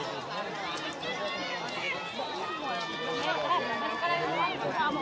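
Crowd chatter: many voices of spectators and players talking over one another at once. A held high tone sounds for about two seconds from around two and a half seconds in.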